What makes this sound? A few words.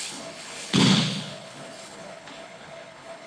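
mat slap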